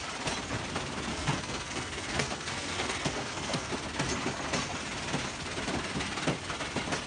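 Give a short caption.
Giporec Giga 150 mobile crusher running under load, with a steady diesel rumble and a continuous rattle and clatter of concrete railway sleepers and ballast stones banging through it, many sharp knocks throughout.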